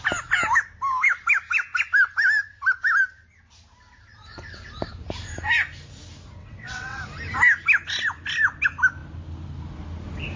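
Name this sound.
laughingthrush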